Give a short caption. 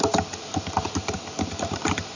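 Computer keyboard typing: a run of quick, uneven key clicks as a shell command is typed.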